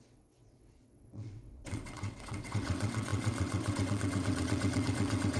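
Industrial straight-stitch sewing machine sewing a test seam with its bobbin case tension freshly tightened. After a quiet second or so it speeds up and then runs at a steady, fast stitching rhythm.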